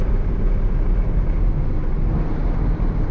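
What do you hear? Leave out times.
Ford Mustang Shelby GT350's 5.2-litre flat-plane-crank V8 running hard at speed, heard from inside the cabin together with road and tyre noise.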